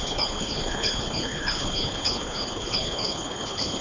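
Soft forest insect chorus, cricket-like: a steady high-pitched drone with a short high chirp repeating about three times a second.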